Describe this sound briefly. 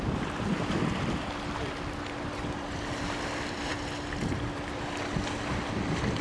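Wind buffeting the microphone over small waves washing at the water's edge, with a steady engine hum underneath.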